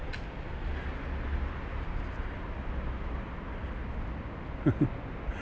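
Outdoor town ambience with a steady low rumble. Two quick thumps come about four and a half seconds in.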